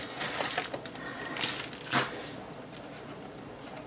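Paper sheets and packaged sticker sheets being handled, rustling, with one sharp tap a little after two seconds in, the loudest sound.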